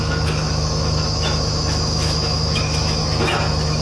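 The truck-mounted borewell drilling rig's engine running steadily, with a steady high-pitched whine over it. Scattered short metallic knocks come from the bore head, the loudest about three and a half seconds in.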